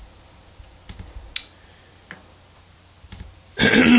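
A few faint clicks, then near the end a man clears his throat loudly.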